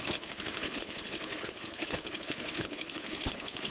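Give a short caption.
1920s Ideal Model R hit-and-miss engine, built by the Olds (REO) company, running on buzz-coil ignition. It gives a fast, steady run of sharp firing beats over a high hiss.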